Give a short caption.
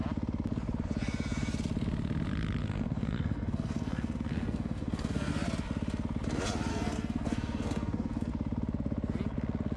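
Motocross bike engine idling close up with a fast, steady putter.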